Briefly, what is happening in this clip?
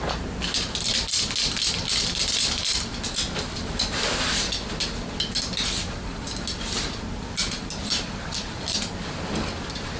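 Clattering of small hard objects being handled on a table.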